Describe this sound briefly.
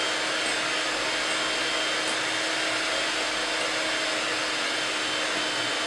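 Electric hand mixer running, its beaters whisking egg whites in a glass bowl toward stiff, glossy peaks.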